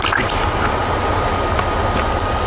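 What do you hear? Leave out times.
A young Alaskan Malamute nosing and mouthing a plastic toy ball across grass.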